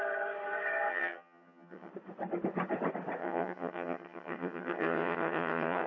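Steam locomotive whistle sounding a steady multi-tone chord for about a second and a half, then cutting off. It is followed by the locomotive's rapid chuffing and the clatter of the train, growing louder as it approaches and passes. This is on an old, band-limited film soundtrack.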